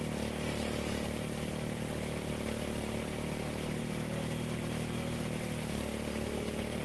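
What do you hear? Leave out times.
Small engine of a rice harvester running steadily at a constant speed.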